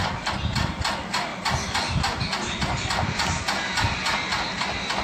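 Steady rapid clicking, about five clicks a second, like a small machine running, with soft irregular handling noise underneath.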